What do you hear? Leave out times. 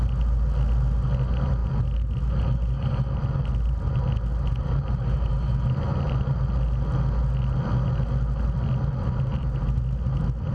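Steady rush of wind and road noise on a bicycle-mounted camera moving at race speed within a group of road cyclists, heaviest in the low rumble.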